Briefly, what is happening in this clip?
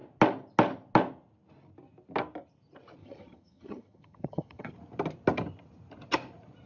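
Hammer blows on wood.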